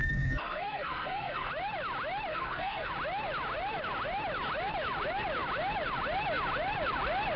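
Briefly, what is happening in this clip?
Police car siren.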